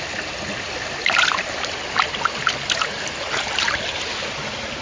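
Shallow stream running over stones, with several small splashes and drips as a hand in the water lets go of a fish. The loudest splashes come about a second in and again about two seconds in.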